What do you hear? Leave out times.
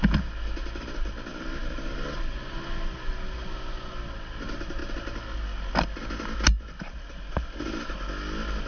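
Dirt bike engine revving up and down as it is ridden off-road, the pitch rising and falling with the throttle. Sharp knocks and clatter break in a few times.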